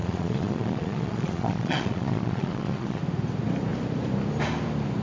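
Narrow-gauge 2-6-2T steam locomotive No. 8 'Llywelyn' pulling away slowly, a few sharp exhaust chuffs, about two seconds in and again near the end, over a steady low rumble.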